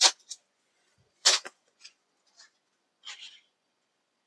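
Brief rustles of a printed saree's fabric being flipped open and spread out by hand: a swish at the start, a sharper snap of cloth about a second in, and a softer swish past the middle.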